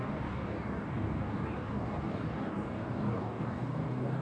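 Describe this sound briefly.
Steady street traffic noise from cars on a busy multi-lane road, with the indistinct chatter of people nearby.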